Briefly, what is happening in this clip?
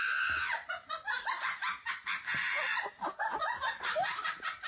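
A person laughing and giggling in quick, breathy bursts.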